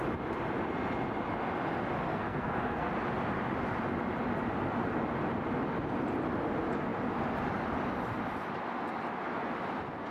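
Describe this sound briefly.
Jet airliner passing overhead: a steady rush of jet engine noise.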